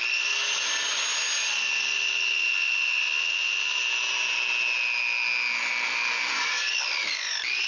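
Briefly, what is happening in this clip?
Handheld circular saw cutting 2x6 lumber.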